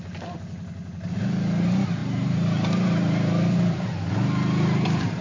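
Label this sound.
ATV engine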